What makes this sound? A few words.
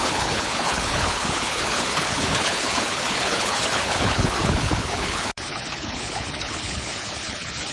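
hailstorm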